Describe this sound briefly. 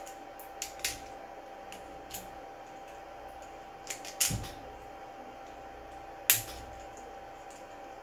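Scattered sharp clicks and snaps from a small hand tool picking and scraping leftover plastic off a 3D-printed ball-bearing part.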